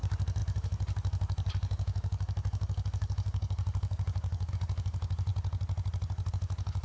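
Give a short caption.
1954 John Deere 40's two-cylinder engine running steadily under load while pulling a 20-blade disc harrow, with a few faint clanks.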